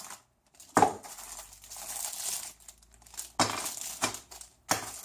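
Clear plastic packaging tray and small plastic accessory bags crinkling and crackling as they are handled, with several sharp crackles.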